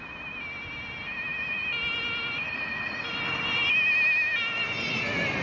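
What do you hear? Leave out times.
German police car's two-tone siren (Martinshorn) switching back and forth between two pitches, growing louder as the car approaches and drops in pitch as it passes and drives away: the Doppler effect. Road and traffic noise underneath.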